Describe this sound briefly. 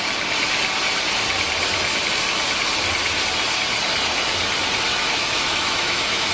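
Band sawmill running steadily, its blade sawing lengthwise through a large hardwood log on the carriage: an even, unbroken machine noise with a high saw hiss.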